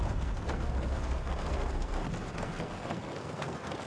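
A small open boat pushing through a partly frozen lake among broken ice: a loud, steady rushing noise with a heavy low rumble that starts abruptly and eases a little towards the end.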